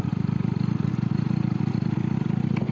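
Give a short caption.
Small motorcycle being ridden along a road, its engine running steadily, heard from the rider's seat.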